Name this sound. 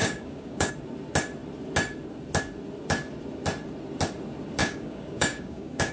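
hammer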